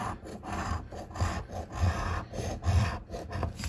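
A metal coin scraping the coating off a paper scratch-off lottery ticket in quick repeated strokes.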